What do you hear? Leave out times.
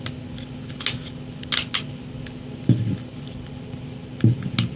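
Plastic case of a Bookeen Cybook Odyssey HD Frontlight e-reader being pried apart along its edge by hand: irregular sharp clicks and snaps, some in quick clusters, as the case's clips come loose, with soft handling scrapes in between.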